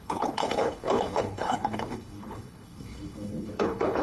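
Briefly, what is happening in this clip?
Glassware clinking and knocking on a tiled bench as glass jars and test tubes are handled.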